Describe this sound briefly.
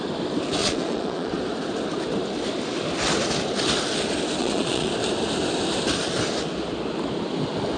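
A river flowing steadily, with a few sharp clicks scattered through.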